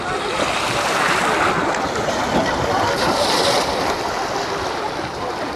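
Small sea waves lapping and splashing close to the microphone in shallow water, with some wind on the microphone.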